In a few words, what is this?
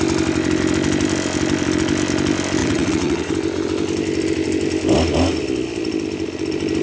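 brush cutter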